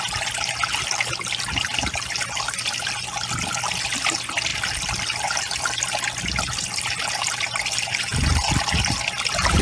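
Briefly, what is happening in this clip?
Water trickling steadily down a small stone waterfall into a shallow pool, with a few short low rumbles.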